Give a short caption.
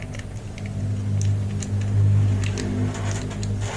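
Thin plastic fish bags crinkling and ticking as fingers handle them in a tub of water, with light water sounds, over a steady low hum.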